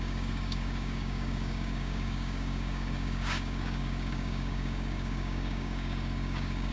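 The minivan's V6 engine idling steadily. A single short click comes about three seconds in.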